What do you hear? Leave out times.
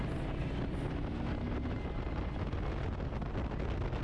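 Motorcycle riding at road speed: steady wind rush over the camera microphone, with the engine's low drone underneath.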